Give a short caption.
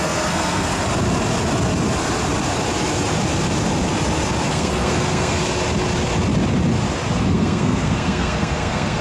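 Jet airliner engines, a loud steady rush of noise that holds through the whole stretch.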